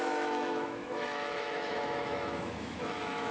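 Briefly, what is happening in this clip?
Freight locomotive's multi-note air horn sounding a series of long and short blasts for a grade crossing.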